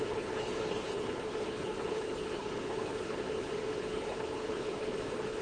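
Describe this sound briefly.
Wind tunnel running with air blowing at about 15 m/s: a steady rush of air with a steady hum and fainter higher tones, as a 3D-printed drag turbine spins in the airflow.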